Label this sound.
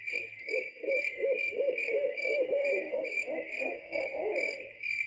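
owl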